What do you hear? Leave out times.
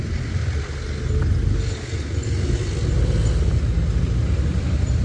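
Street traffic.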